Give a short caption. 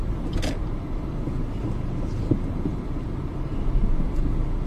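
Steady low rumble of a car driving, heard from inside the cabin.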